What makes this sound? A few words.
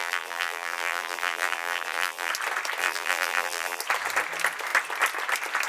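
audience applause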